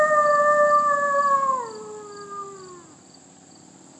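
A man howling like a wolf through cupped hands: one long howl held at a steady pitch, then sliding down in pitch about halfway through and trailing off.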